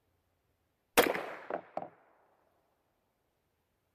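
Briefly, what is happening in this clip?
SIG Sauer P320 Legion 9mm pistol firing eleven single shots, each sharp with a short decaying ring.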